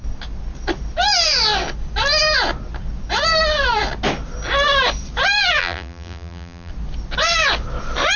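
A kitten about fifteen days old mewing over and over as a wet tissue wipes it: about seven short, high cries, each rising and then falling in pitch, with two of the loudest a little before the middle and near the end.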